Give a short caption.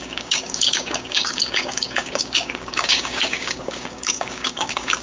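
Close-miked eating sounds: metal chopsticks clicking and scraping in a cup of tteokbokki as a soft-boiled egg is mixed into the sauce, together with chewing.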